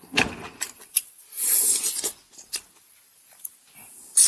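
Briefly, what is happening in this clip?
Close-miked eating sounds: a person chewing and biting food in irregular bursts with short pauses between.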